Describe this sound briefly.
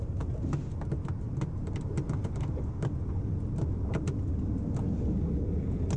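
An engine running underway, a loud steady low rumble with many knocks and rattles over roughly the first two-thirds.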